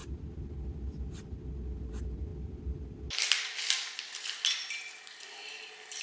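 Apple Pencil tapping on an iPad screen: a few light, sharp taps over a low steady hum. About three seconds in, the hum stops and gives way to soft rustling and light clicks.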